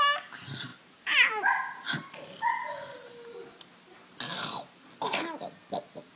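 Baby squealing and babbling in a string of short, high-pitched sounds whose pitch slides up and down, while it gums an adult's face.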